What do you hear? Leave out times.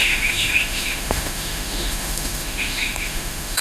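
A parrot whistling a warbling call of about five quick up-and-down swoops in pitch.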